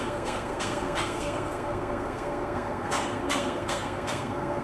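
Inside a city bus: the engine and drivetrain hum steadily, with a steady tone running through it and scattered short clicks and rattles at uneven intervals.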